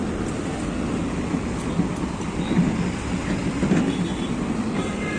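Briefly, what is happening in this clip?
Road traffic with several vehicle horn honks.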